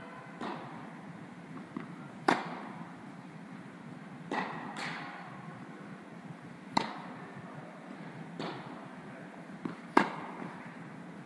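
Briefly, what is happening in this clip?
Tennis balls struck by rackets in a rally.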